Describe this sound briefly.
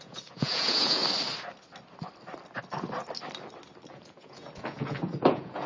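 A dog running and scrabbling on carpet during a game of fetch, its paws and claws thudding and scuffing in quick uneven steps.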